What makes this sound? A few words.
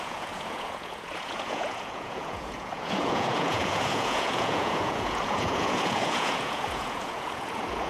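surf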